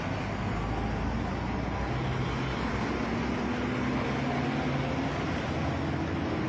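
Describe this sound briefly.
Steady road traffic noise of cars and trucks, with a low engine hum underneath.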